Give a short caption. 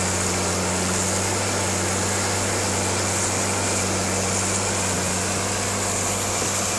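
New Holland TG285 tractor's six-cylinder diesel engine running steadily under load while pulling a four-furrow plough.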